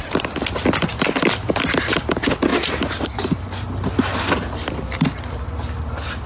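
Footsteps on a concrete path, a quick run of steps in the first three seconds or so, then fewer and fainter.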